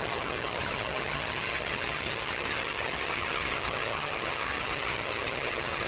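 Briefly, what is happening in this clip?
Creek water running and splashing down small cascades over rock ledges at a waterfall: a steady, even rush.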